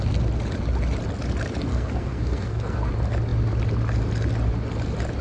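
Water lapping and moving below, over a low steady drone, with faint scattered ticks.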